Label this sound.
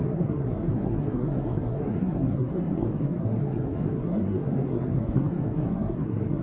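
aircraft cabin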